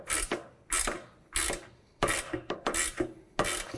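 Ratchet wrench tightening a nut down onto a bolt, clicking in short repeated strokes, about six of them.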